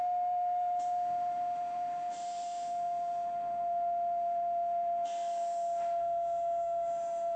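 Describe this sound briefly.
Milling machine running with a steady high-pitched whine that drifts very slightly lower in pitch.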